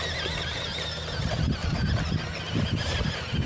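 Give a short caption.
Electric motor and gearbox of a RadioShack Toyota Tundra radio-controlled truck whining. First come short stop-start bursts as it crawls over rocks.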